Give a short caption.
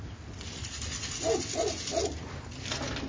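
A rake scraping and scooping through the sand floor of a chicken coop in several strokes, lifting out droppings.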